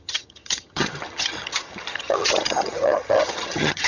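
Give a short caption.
Firearms being handled, a pistol and a pump-action shotgun.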